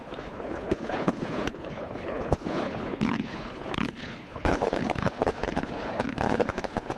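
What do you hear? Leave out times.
Fireworks display: aerial shells and cakes firing and bursting in a continuous barrage, many bangs and pops in quick succession, growing denser in the last part.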